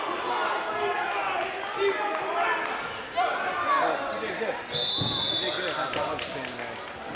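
Many voices talking over one another in a large gym, with a few dull thuds. About five seconds in, a steady high tone sounds for about a second.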